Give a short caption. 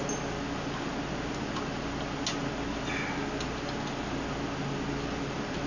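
A few sharp little metal clicks and taps as a small screw is turned into the brake arm of a motorcycle's front drum-brake plate with an Allen key.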